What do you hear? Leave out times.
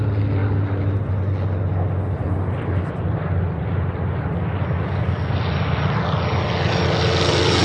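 Rolls-Royce Merlin V12 engines of a group of Supermarine Spitfires flying low overhead one after another. A steady distant drone builds.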